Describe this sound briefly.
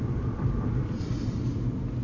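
Car engine and tyre noise heard from inside the cabin while driving.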